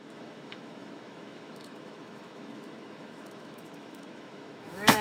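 Cold process soap loaf being pushed through a multi-wire soap cutter: a soft, steady hiss as the wires slice the loaf into bars, with a faint click about half a second in.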